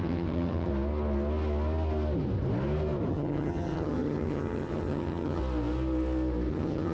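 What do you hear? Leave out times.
Dirt late model race car's V8 engine running hard on hot laps around a dirt oval.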